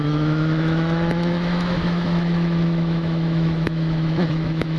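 Yamaha XJ6's 600 cc inline-four engine pulling under way on the road, its note rising slightly for the first second or so as the bike speeds up, then holding steady. Wind rushes over the helmet-mounted microphone.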